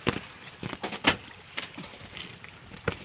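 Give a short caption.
Scattered sharp knocks and clicks from hands and tools working on a small boat's engine.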